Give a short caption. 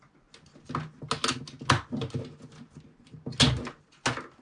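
Irregular clicks, taps and knocks with short rustles: tools and parts being handled and set down on a workbench.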